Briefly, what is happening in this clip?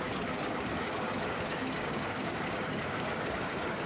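Ship's diesel engines running steadily in the engine room.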